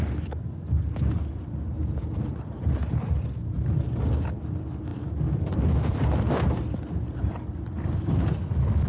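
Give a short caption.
Steady low road rumble inside a moving car's cabin.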